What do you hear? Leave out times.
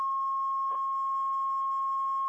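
Two-tone sequential dispatch page over a scanner radio.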